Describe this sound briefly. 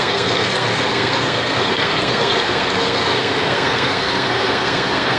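Chirotti (rolled maida-dough rounds) deep-frying in hot oil in a steel kadai: a steady sizzle.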